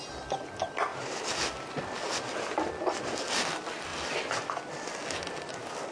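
Handheld vacuum pump drawing the air out of plastic suction cupping cups on a person's back: a series of sharp clicks, the loudest about a second in, with short hisses of air between them.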